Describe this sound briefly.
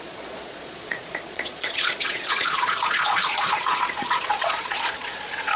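Sake poured from a glass bottle into a small pouring vessel.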